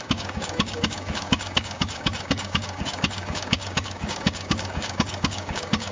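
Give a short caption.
1919 Twigg 3 hp petrol stationary engine running at idle.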